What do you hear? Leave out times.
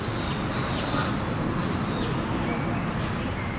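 Insects calling steadily in one high, even tone.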